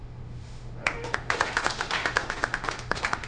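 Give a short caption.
A small audience applauding: a handful of people clapping.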